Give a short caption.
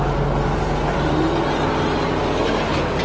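Radio-controlled toy excavator running: a steady mechanical hum and whir of its motors and gears as the upper body swings round and the arm moves.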